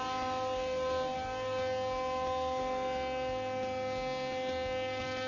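Ship's horn sounding one long, steady blast that comes in just after the start, over a low rumble of churning water along the hull.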